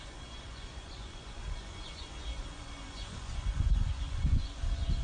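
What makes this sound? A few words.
outdoor ambience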